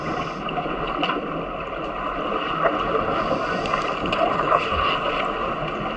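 Water noise heard through a submerged camera in a swimming pool: a steady, muffled rushing hiss with a few scattered small clicks and knocks.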